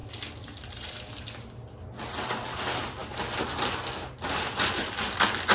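A small clear plastic hardware bag rustling and crinkling in the hands in irregular bursts. There is a brief pause about one and a half seconds in, and the crinkling is loudest near the end.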